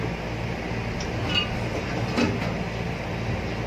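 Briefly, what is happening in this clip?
Scattered sharp clicks and small cracks, four of them louder, from hands picking apart cooked crab and prawn shells while eating, over a steady low background hum.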